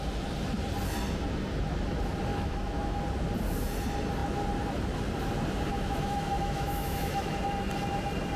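Electric commuter train at a station platform: a loud, steady mechanical noise with a high whine held throughout, and three short high hisses about three seconds apart.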